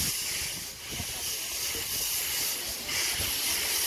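Steam locomotive, a Victorian Railways R class 4-6-4, hissing steam steadily over a low rumble as it rolls slowly past. The hiss grows louder about three seconds in.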